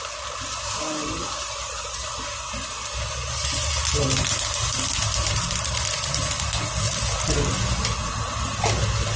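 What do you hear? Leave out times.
Shredded jackfruit frying in oil in a metal wok.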